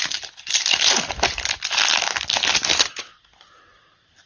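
Foil wrapper of a Yu-Gi-Oh! booster pack crinkling and tearing as it is pulled open by hand, falling quiet about three seconds in.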